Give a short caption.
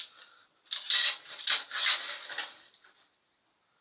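A metal straightedge and a plastic drafting ruler handled on a plywood drawing board: knocked, slid and set down in a run of clatters and scrapes.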